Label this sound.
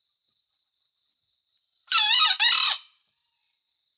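junglefowl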